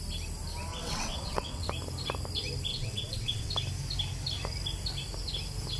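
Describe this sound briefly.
Rural outdoor ambience.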